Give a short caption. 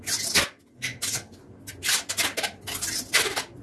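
Hand-work on a wooden cricket bat at a workbench.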